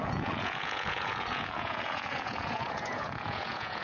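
A large two-line stunt kite with a 3.3 m wingspan whooshing steadily as it tears through strong wind, over heavy wind buffeting on the microphone.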